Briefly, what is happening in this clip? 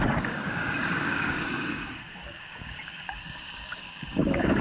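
A scuba diver breathing through a regulator underwater.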